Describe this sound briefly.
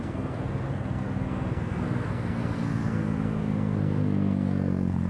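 Motorbike engine and street traffic heard from a moving motorbike.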